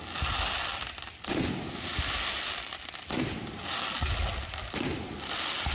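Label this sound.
fireworks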